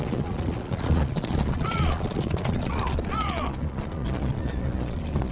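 A group of horses galloping, a dense rumble of hoofbeats on dirt. A few short, high, arching calls cut through it about two and three seconds in.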